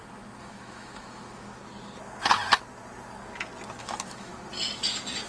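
Two sharp clicks close together about two and a half seconds in, then a scatter of lighter clicks and taps, over a steady low hum.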